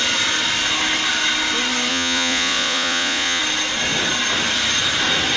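EGO cordless leaf blower running: a steady rush of air with a constant high fan whine.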